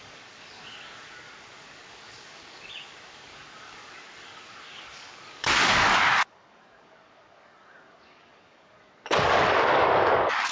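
Two loud shotgun blasts about four seconds apart; the first cuts off abruptly, the second trails away in echo over a second or two.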